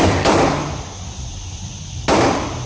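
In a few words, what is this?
gunshot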